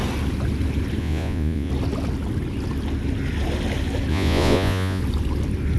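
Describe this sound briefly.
Wind rumbling on the microphone by the sea, with small waves washing in.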